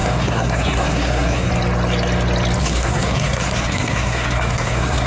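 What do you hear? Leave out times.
Aquarium water trickling and splashing steadily, with many small crackling drips, over a steady low hum.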